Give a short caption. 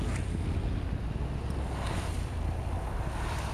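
Pickup truck's engine running under throttle and its tyres spinning in deep snow, a steady low rush of noise: the truck is stuck with no traction.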